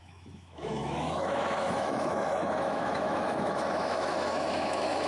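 Crawler bulldozer's diesel engine running loud under load as the blade pushes soil, coming in abruptly about half a second in and then holding steady.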